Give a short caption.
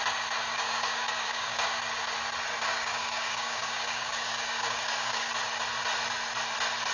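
P-SB7 spirit box sweeping radio channels in reverse, giving a steady hiss of static over a faint steady hum.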